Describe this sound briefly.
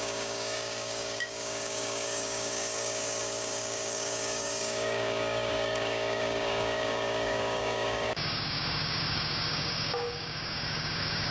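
Electric air compressor running loudly: a steady motor hum with a broad hiss.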